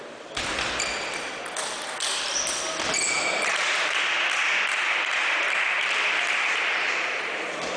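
Table tennis rally: the ball clicks sharply off the paddles and table several times in quick succession. Then a steady hiss of spectator applause follows for about four seconds after the point ends.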